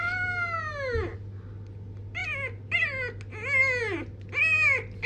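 French bulldog puppy howling in high, arched calls that rise then fall in pitch. One long howl comes first, then a run of five shorter ones.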